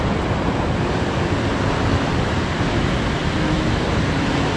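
Ocean surf washing onto a sandy beach, a steady rushing noise, with wind rumbling on the microphone.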